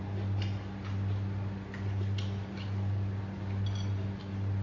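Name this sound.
cutlery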